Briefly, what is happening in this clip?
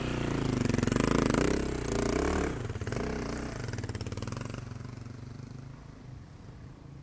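Off-road dirt bike engines running on a trail.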